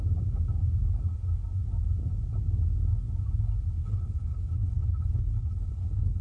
Contact mics attached to a ¾ inch (2 cm) in diameter metal cable of a cable railing fence on bluff overlooking Missouri River and Labadie Energy Center off of the Powerline Trail in Klondike Park. Low sounds. Best with headphones.